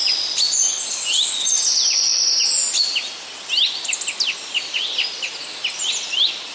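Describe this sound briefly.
Several small birds chirping and calling, with short high chirps, quick falling notes and buzzy trills following one another almost without pause.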